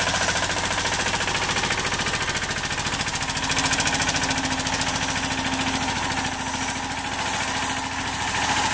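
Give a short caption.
Mini tractor engine running steadily with a fast, even chugging as the tractor moves slowly along, driving its mounted spray pump.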